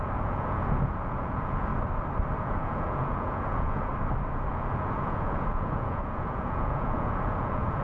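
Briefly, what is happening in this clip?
Steady road noise of a car cruising at highway speed: an even rush of tyre and wind noise over a low rumble, with no changes.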